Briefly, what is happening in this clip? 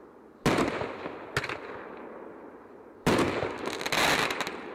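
Neon Eagle 9-shot firework cake firing.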